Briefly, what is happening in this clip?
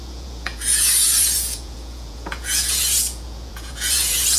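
Steel chef's knife blade being stroked across a sharpening stone to sharpen its edge.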